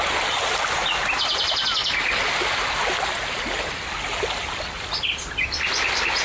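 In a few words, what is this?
birds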